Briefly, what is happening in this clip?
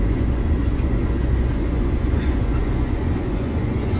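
Truck cab interior noise while driving: a steady low engine and road rumble.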